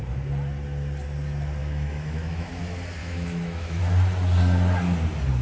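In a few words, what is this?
motor vehicle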